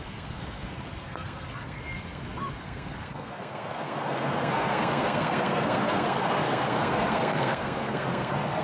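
A small mountain waterfall and stream rushing over rocks: a steady rushing noise that swells about halfway through and drops suddenly to a lower level near the end.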